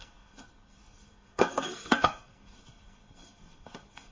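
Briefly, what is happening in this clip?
Plastic lid being set onto a Thermomix TM6 mixing bowl.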